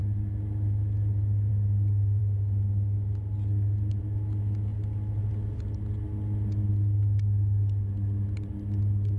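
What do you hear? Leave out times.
MV Loch Alainn's diesel engines running steadily, a loud low drone heard from the ferry's deck.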